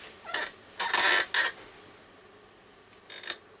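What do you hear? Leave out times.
Scattered light clicks, clinks and rustling from a person shifting on a swivel chair and crossing her legs.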